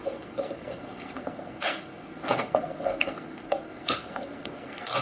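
Sharp plastic clicks and knocks from a heater blower motor being gripped and worked loose in its plastic blower housing by hand: a handful of separate clicks, the loudest near the end.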